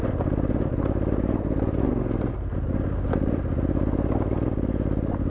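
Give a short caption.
Honda CRF1100L Africa Twin's parallel-twin engine pulling at low speed up a loose, rocky track, its note rising and falling, with stones clattering and scraping under the tyres.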